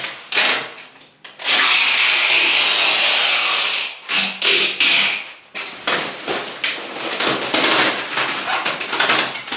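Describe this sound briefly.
Bubble wrap and plastic packing film rustling and crinkling as they are handled, broken by several long screeching pulls of plastic off a roll.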